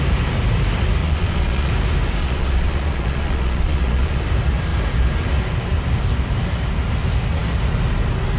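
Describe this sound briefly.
Steady rumble and tyre hiss of a vehicle driving on wet pavement, heard from inside the cabin.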